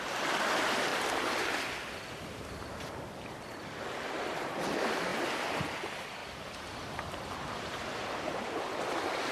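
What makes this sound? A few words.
sea waves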